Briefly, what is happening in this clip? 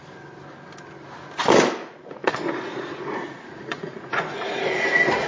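Pneumatic rivet puller setting rivets in a metal bracket.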